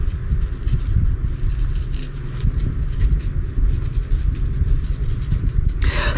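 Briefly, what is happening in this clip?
A fine paintbrush dabbing and scratching shimmer powder onto air-dry clay, faint, over a low steady rumble.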